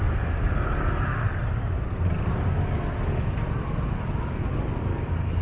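Steady road traffic noise: vehicle engines running close by, a low constant rumble with a little more mid-range noise about a second in.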